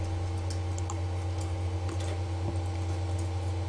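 A steady low hum, with a few faint, scattered clicks of a computer keyboard and mouse.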